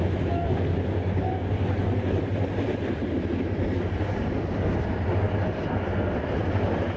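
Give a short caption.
Passenger train running at speed, heard from an open carriage window.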